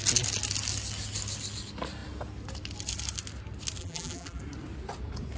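Rustling and crinkling as a backpack and cat-food bag are handled, with dry cat kibble rattling in a plastic scoop as small irregular clicks, over a steady low hum.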